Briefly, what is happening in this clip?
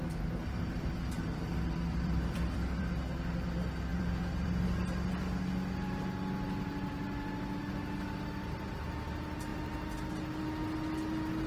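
VDL SB200 Wright Commander bus's rear-mounted diesel engine running under way, heard from the rear saloon seats.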